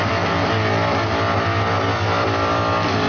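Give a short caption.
A car's engine held high in the revs during a burnout, with the tyres spinning and screeching.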